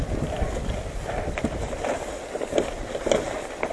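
Mountain bike riding down a grassy single track: a steady rumble of tyres over the trail with wind on the microphone and scattered sharp clicks and rattles from the bike.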